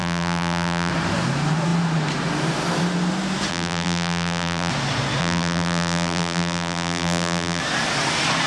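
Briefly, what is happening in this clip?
Cars driving hard on a wet city road, engines revving.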